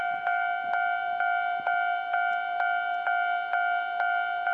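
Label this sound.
crossing bell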